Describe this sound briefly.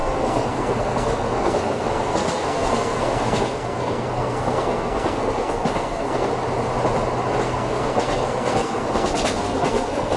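KiHa 54 diesel railcar running at speed, heard from inside the car: a steady rumble of wheels on rail, with scattered clicks as the wheels pass over rail joints.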